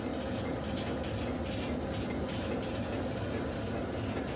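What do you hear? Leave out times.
Electric chin chin cutting machine running steadily: a constant mechanical hum with a low and a high held tone and a light, continuous rattle.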